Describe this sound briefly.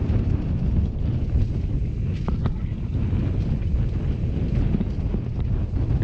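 Heavy wind buffeting the microphone of a camera on a moving dirt bike, a loud, uneven low rumble, with the bike's engine running underneath.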